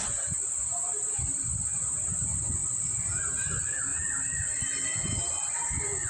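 A bird calling in a quick run of repeated short notes through the second half, over a steady high-pitched whine and low dull thumps. The loudest thump comes near the end.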